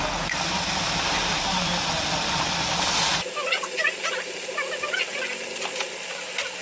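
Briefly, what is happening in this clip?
Shin Ramyun noodles boiling in a saucepan on a gas stove: a steady bubbling hiss.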